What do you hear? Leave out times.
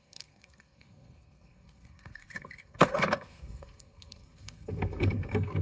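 Toy cars handled in water: water sloshing and splashing in bursts.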